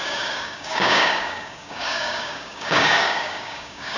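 A person breathing hard during walking lunges: three forceful exhalations, about a second or two apart, each fading quickly.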